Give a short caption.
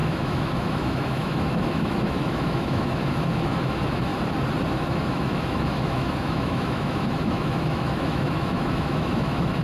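Diesel railcar heard from inside the passenger cabin as it pulls out of the station: a steady low engine hum mixed with the rolling noise of wheels on rail.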